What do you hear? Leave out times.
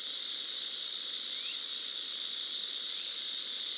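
Steady, high-pitched chorus of singing insects droning without a break.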